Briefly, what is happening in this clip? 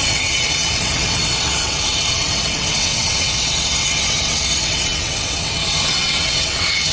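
Table saw running with a steady motor hum.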